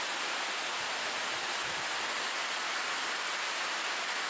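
Steady, even rushing hiss of outdoor background noise, with nothing standing out.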